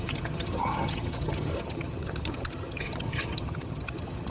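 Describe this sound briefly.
Sliced onions sizzling in hot oil in a steel wok over a wood fire.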